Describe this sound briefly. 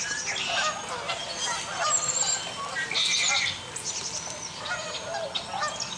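A flock of tundra swans and Canada geese calling continuously, a dense chorus of overlapping honks and whoops, with higher, shorter chirps mixed in.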